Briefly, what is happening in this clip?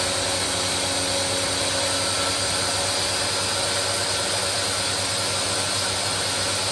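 Ninja countertop blender running steadily on its puree program, its motor spinning the blades through a jar of mixed fruit juice.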